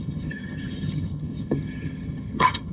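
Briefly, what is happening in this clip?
A metal steelbook Blu-ray case being handled and opened.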